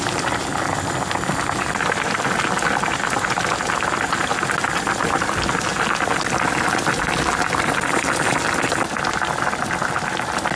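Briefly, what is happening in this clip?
A pot of gamjatang, pork-bone and potato soup, boiling hard.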